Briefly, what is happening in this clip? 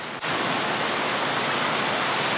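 Ocean surf washing into a narrow rocky inlet, a steady wash of water.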